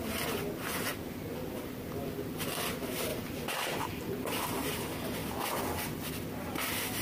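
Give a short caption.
Kinetic sand being scooped and packed by hand into a plastic egg mold: faint scratchy rustles and short swishes, about a dozen spread through.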